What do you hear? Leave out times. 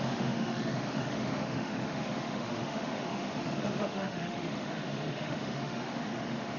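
Cockpit noise of a Van's RV-6 light aircraft in flight: its piston engine and propeller drone loud and steady.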